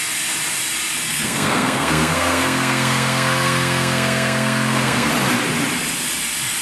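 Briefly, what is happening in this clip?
Automatic concrete block-making plant running: a steady clatter and whir of machinery.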